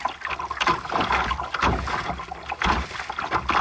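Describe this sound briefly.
Water rushing and splashing along a sailboat's hull as it sails, in constant uneven surges, with wind buffeting the microphone as a low rumble.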